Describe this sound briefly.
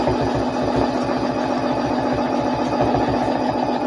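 Sewing machine free-motion quilting with a ruler foot along a clear template.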